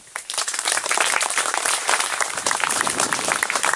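Crowd applauding: a few scattered claps at first, swelling to full applause about half a second in.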